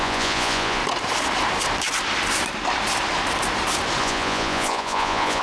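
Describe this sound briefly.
Tennis ball struck by rackets and bouncing on the court during a rally.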